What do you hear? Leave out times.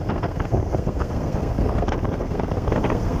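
Wind rushing and buffeting the microphone on a moving motorcycle: a dense, steady low rumble with short gusty flutters, and no clear engine note above it.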